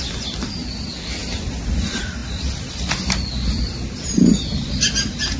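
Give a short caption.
Domestic cat growling low over its prey.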